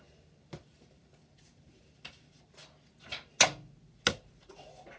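Thrown paper cards made from notepad sheets: a series of short sharp taps and swishes, about half a dozen, with the loudest two close together about three and a half seconds in.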